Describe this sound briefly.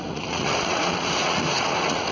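Steady noisy rush of heavy rain and flowing floodwater.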